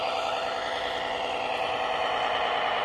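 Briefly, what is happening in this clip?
A radio-controlled model vehicle's drive running steadily under load.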